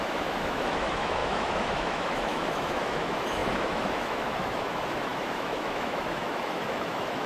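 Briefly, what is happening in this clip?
Mountain river water rushing steadily through a gorge, an even wash of noise.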